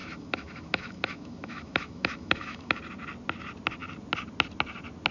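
Hard stylus tip tapping and clicking against an iPad's glass screen during handwriting: a string of light, irregular clicks, about three a second.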